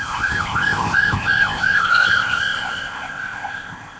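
Police car sirens on a wet highway: one in a fast yelp of about four rising-and-falling sweeps a second, then a long steady tone, with a second siren sliding slowly down in pitch. The sirens fade toward the end over the rumble of traffic on the wet road.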